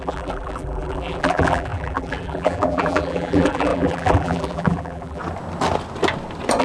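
Fold-up metal entry steps on a travel trailer being unfolded and lowered into place: a string of metal clicks, rattles and knocks.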